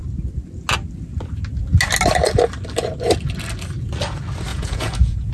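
Light clinks, taps and knocks of a spoon, glass jar and plastic bowls being handled and set down on a table, with a busier cluster of clatter about two seconds in and another knock near the end.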